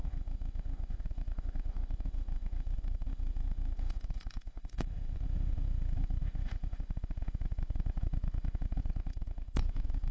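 Rumble and wind buffeting on the microphone of a camera carried on a mountain bike ride, with a fast, continuous rattle from being jolted over a rough gravel trail. Two sharp clicks, about four and a half and nine and a half seconds in.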